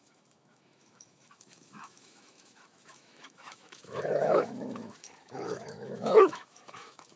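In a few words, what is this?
dog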